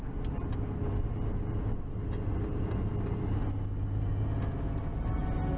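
Heavy truck's engine running under way, heard from inside the cab as a steady low rumble.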